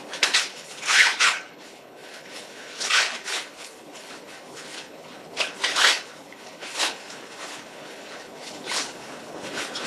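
Corn husks rustling and tearing as they are pulled back and stripped from the cob by hand, in about eight short rustles.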